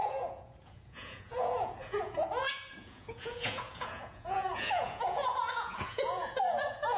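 A baby laughing in repeated bouts of high-pitched belly laughs, with short pauses between them.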